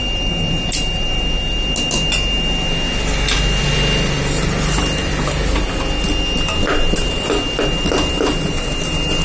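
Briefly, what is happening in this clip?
Soaked tamarind being squeezed by hand in water in a steel bowl: wet squishing and sloshing, with occasional clinks of steel vessels.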